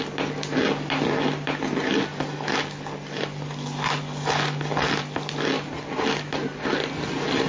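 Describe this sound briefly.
Close-up crunching and chewing of brittle chunks of cooled cornstarch.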